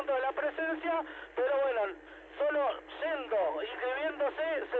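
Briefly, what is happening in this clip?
Speech only: a commentator talking continuously over a thin, narrow-band line that sounds like a telephone.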